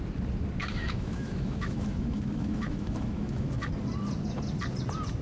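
Outdoor ambience with birds giving short calls. A sharp tick sounds about once a second from about half a second in, over a low steady rumble.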